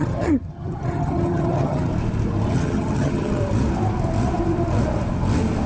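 Kawasaki ZX-10R's inline-four engine running steadily during an emissions (pollution) test, with the tester's probe held in its exhaust.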